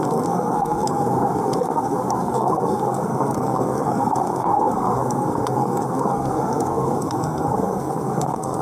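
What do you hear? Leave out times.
Underwater reef noise: a steady crackling made of many fine clicks, with scattered sharper clicks throughout.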